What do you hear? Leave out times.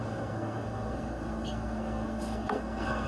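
Oil pan drain bolt being threaded back in by hand.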